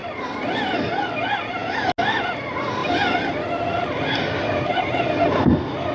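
RUNCL Titan II spinning reel being cranked against a hooked burbot, its gear whine rising and falling a few times a second. A brief thump about five seconds in.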